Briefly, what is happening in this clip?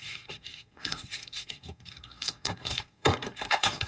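Heavy cardstock note cards being handled and creased on a desk.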